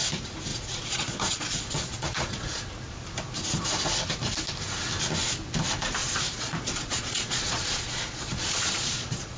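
A sheet of paper crinkling and rustling as fingers fold an edge over to a crease and rub along the folds to press them flat. The sound is a run of small crackles and scrapes.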